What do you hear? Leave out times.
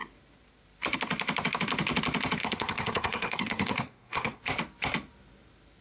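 Typing on an Ortek MCK-84 vintage keyboard with clicky SKCM Blue Alps switches, each keystroke a sharp click.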